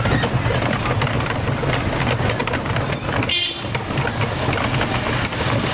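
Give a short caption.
A rickshaw in motion on a paved street: steady rattling and clattering of the rickshaw with rumbling road and street noise.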